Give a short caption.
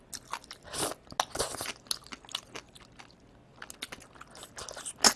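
Close-miked mouth sounds of someone eating spicy tteokbokki: sticky, wet chewing of rice cakes in thick sauce, with many small clicks and smacks.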